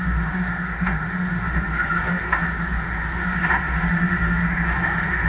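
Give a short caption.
Tractor-drawn field sprayer at work, heard from under its boom: a steady low drone of the tractor and sprayer running gear with the hiss of the nozzles spraying liquid fertiliser, and scattered light knocks and rattles from the boom.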